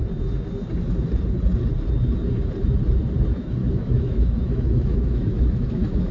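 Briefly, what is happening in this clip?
Road and engine noise heard inside a moving car's cabin: a steady low rumble of tyres and engine as the car drives along.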